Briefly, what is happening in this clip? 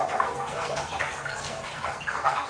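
Tap water running steadily and splashing into a bathroom basin.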